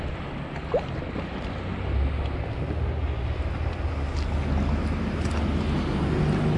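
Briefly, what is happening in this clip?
Wind noise on the microphone over moving river water.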